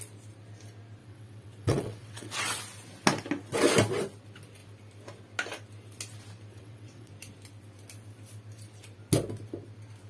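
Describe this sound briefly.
Tomatoes being handled at a kitchen sink: scattered light knocks and clicks as they are picked from a metal bowl and set into a pot.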